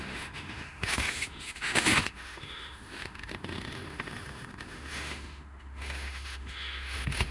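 Handling noise from a phone being turned and moved around: scraping and rubbing against its microphone, with a couple of sharper knocks about one and two seconds in.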